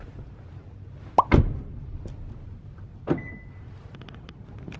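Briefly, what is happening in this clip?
A car door shuts with a heavy thump.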